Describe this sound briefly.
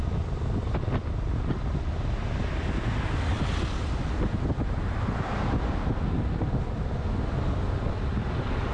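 Wind rushing over a GoPro's microphone on a moving motorcycle, with steady road noise from riding on wet tarmac in the rain.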